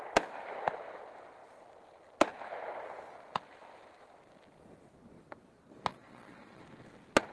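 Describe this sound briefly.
A 20-shot 500-gram consumer firework cake (Firehawk Heart Attack) firing.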